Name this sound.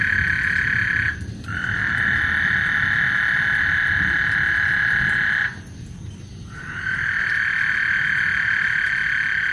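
frog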